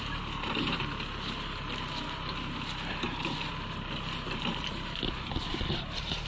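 Farm tractor engine running steadily as it works through tall grass, with wind buffeting the microphone and a few brief knocks about five to six seconds in.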